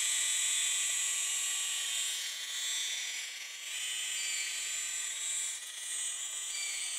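Small RC helicopter's motor and rotor whining at a high pitch, the pitch shifting now and then; it fades near the end.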